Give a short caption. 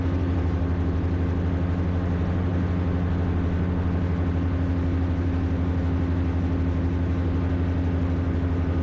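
Rotax 582 two-stroke, two-cylinder engine and propeller of an X'Air Standard microlight running steadily at cruise power in flight, a constant drone with no change in pitch.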